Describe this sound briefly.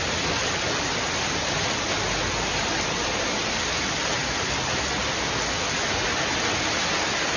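Heavy rain pouring down in a storm, a steady dense hiss.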